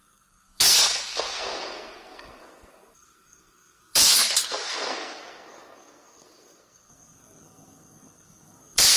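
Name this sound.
rifle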